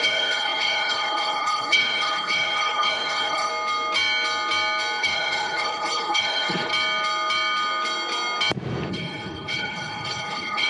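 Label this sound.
church bell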